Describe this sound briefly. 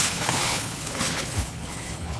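Steady low rumble of an Opel car being driven on the road, with a few faint clicks and knocks over it.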